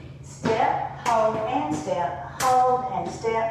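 A woman talking while stepping in cowboy boots on a tile floor, with a few sharp taps among her words.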